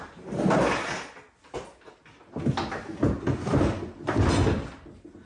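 Plastic tackle crate (YakAttack BlackPak Pro with ShortStak) being handled and set down into a kayak's rear tank well: scraping and knocking of plastic on plastic in a few irregular bouts, the loudest a thump about four seconds in as it drops into place.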